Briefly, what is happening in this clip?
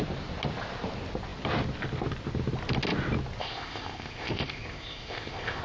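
Canoe being paddled: irregular sharp knocks and taps of the paddle against the canoe's side, between soft swishes of the strokes in the water.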